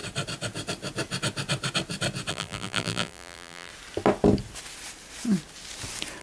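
Utility-knife blade scraping back and forth over oil pastel on paper to scratch colour away, about six quick strokes a second, stopping a little over two and a half seconds in. Then two sharp knocks, the loudest sounds, and a short soft thud.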